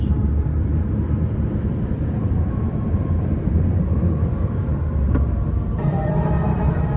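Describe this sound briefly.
A car's engine and road noise heard from inside the cabin while driving: a steady low rumble, with a few brief higher sounds from the traffic around it.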